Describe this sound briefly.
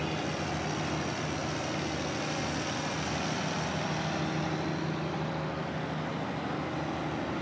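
Diesel farm tractor engines running steadily as a procession of tractors drives slowly past, one after another, the drone shifting as each one goes by.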